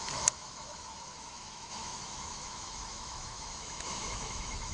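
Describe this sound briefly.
Night chorus of crickets and other insects: steady high chirring, with one band pulsing evenly.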